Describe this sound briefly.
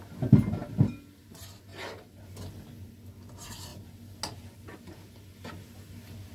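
A spoon stirring and scraping in a pot of pineapple cooking with sugar and spices.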